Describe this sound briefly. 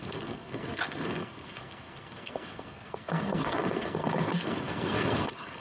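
A steel ladle scooping and stirring crushed pomegranate arils and juice in a stone mortar: wet sloshing and swishing, with scattered clicks of the ladle.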